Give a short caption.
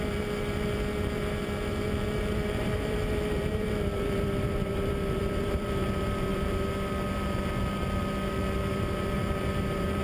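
Skywalker 1880 model plane's electric pusher motor and propeller running at steady cruise throttle.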